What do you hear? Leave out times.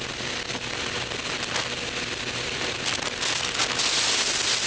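Avid light aircraft's engine and propeller running at a steady, even drone in flight, with wind rushing over the outside microphone.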